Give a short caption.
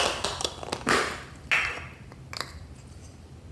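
Hard plastic eyeshadow case being handled and opened over glass dishes: a series of sharp clicks and taps with a brief ring.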